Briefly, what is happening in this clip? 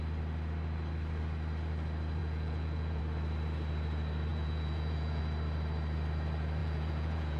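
Fendt 820 Vario tractor's diesel engine running steadily under load while it pulls a Ropa Keiler II L potato harvester, with a faint high whine over the engine. The whole sound grows gradually louder as the rig nears.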